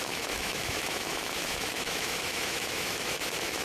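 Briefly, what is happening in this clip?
Steady rain.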